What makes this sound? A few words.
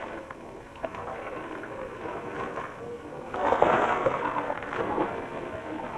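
waves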